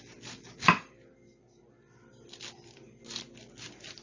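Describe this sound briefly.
Kitchen knife slicing thin shreds from a head of green cabbage on a wooden cutting board.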